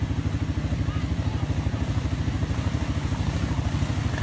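ATV engine running steadily, an even low pulsing putter with no revving.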